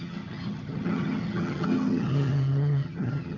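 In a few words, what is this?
car engine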